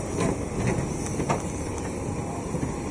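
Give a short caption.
Steady running noise of a vehicle, with scattered clicks and knocks.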